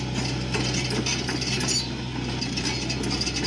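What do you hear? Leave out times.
Sany SY140C-9 crawler excavator's diesel engine running steadily while the machine travels and swings, its steel tracks clanking and clicking much of the time.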